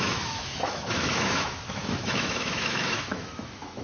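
Factory machinery running in repeated bursts of about a second each, with a sharp click about half a second in; it quietens near the end.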